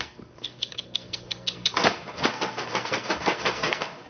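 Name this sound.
clicking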